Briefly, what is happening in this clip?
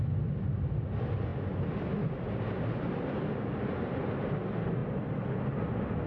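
Jet noise from a General Dynamics F-111's twin TF30 afterburning turbofans.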